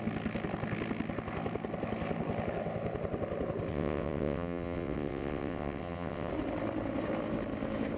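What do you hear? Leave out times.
Bell UH-1 Huey helicopter's two-bladed main rotor thumping rapidly in flight, with a turbine whine that slides down in pitch.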